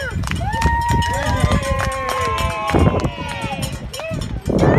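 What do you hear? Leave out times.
Several children cheering and calling out in long, high-pitched held shouts that overlap, with no clear words.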